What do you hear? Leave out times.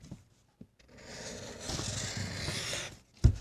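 Drawing strokes scribbling on a sheet of paper close to the microphone.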